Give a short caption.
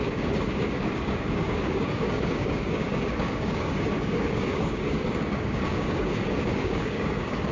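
Passenger coaches of an express train passing at speed: a steady rumble with the clatter of wheels over the rails.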